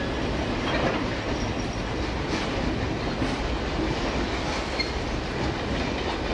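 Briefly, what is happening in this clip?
Several Clyde-built diesel locomotives coupled together moving slowly through a station, their engines running steadily and their wheels rolling on the rails.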